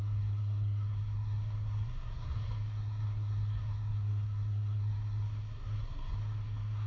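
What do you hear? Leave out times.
Beriev Be-103's twin piston engines idling steadily, a loud even drone with a strong low hum.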